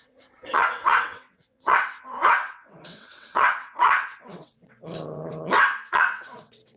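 Yorkshire terriers play-fighting: sharp barks, mostly in quick pairs, about eight in all, with a short low growl a little past halfway.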